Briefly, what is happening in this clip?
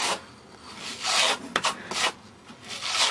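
Plasterer's trowel spreading coloured fine render on a wall.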